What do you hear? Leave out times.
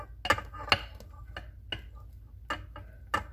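Spatula scraping and knocking against a glass bowl and a stainless steel mixing bowl as lemon custard is scraped out into meringue.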